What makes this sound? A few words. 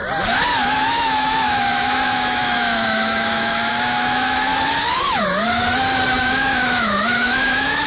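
drone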